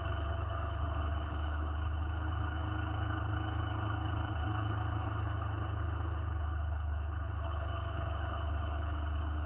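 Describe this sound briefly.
Kawasaki Vulcan S parallel-twin engine running under way, heard from the rider's position, steady for most of the time.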